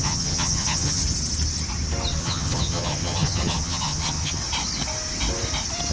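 A Pomeranian panting in quick, rhythmic breaths, with insects shrilling steadily in the background.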